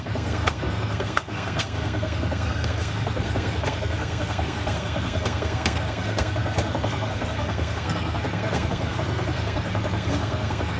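A heavy knife chopping through a large fish into a wooden log block, giving scattered sharp knocks, more often in the first few seconds. Under it runs a steady low engine-like drone.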